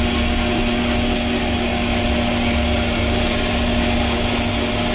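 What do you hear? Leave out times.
A steady electrical hum.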